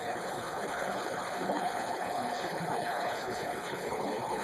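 Steady background hum and hiss with two faint steady tones, and a single light click about a third of half a second in.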